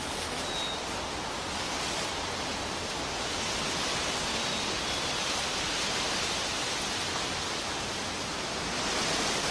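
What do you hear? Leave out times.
Wind rustling through the leaves of the trees, swelling and fading in several gusts, with a few faint high chirps.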